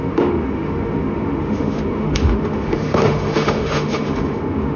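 Handling noise: a light tap about half a second in, then a sharper knock about three seconds in followed by a second or so of crinkly rustling, as a carded plastic blister-pack toy package is handled.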